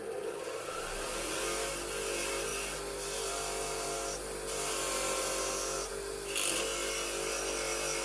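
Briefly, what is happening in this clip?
Linishall BG8 8-inch bench grinder running with a steady motor hum while an old engine valve is pressed against its spinning wheel to strip off the carbon. The grinding scrape comes and goes, breaking off briefly several times as the valve is lifted and turned.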